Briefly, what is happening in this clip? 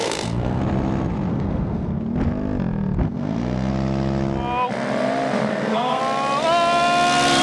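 Small single-cylinder scooter and mini-bike engines at a street drag race.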